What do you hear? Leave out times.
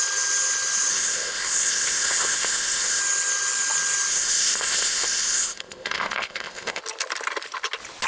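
Electric heat gun running with a steady, high hiss and a faint steady tone, warming a vinyl convertible rear window.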